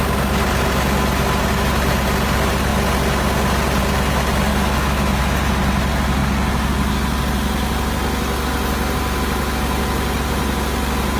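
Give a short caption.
Tractor engine running steadily while working a boom sprayer across a maize field.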